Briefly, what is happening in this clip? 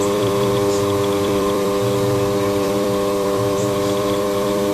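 Electric potter's wheel running with a steady, even motor hum.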